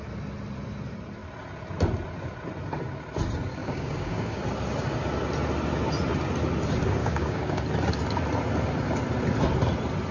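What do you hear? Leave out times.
Mack LR garbage truck with a Heil rear loader at work: the diesel engine runs steadily.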